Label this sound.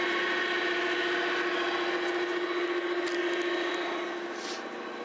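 boat engine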